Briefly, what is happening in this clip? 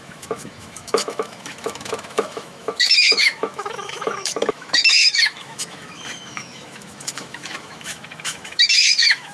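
Steel mason's trowel spreading and scraping wet cement mortar over a brick hood.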